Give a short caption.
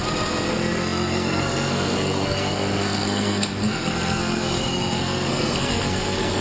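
Peugeot 207 R3T rally car's turbocharged 1.6-litre four-cylinder engine, heard inside the cabin, pulling hard under load with its note climbing slowly.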